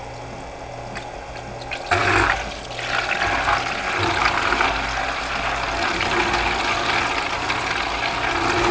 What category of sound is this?
Sound effects > Natural elements and explosions